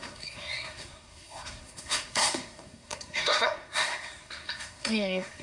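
A dog yelping and whining in short, separate calls, one falling in pitch near the end, with a sharp knock about two and a half seconds in.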